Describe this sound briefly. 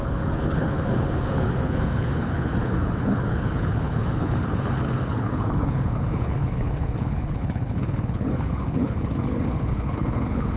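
Enduro motorcycle engine under way off-road, its pitch climbing and dropping back several times as it accelerates and shifts gear, over a constant rushing noise.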